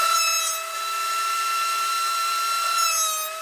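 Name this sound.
planer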